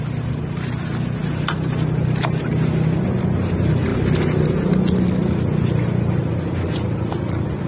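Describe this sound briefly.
Hands splashing and stirring in shallow river water, with scattered sharp clicks and knocks.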